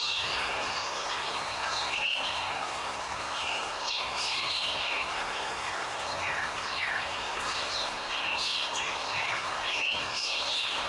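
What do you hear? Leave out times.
Small birds chirping repeatedly in short, high calls, some with quick falling notes, over a steady background of outdoor noise.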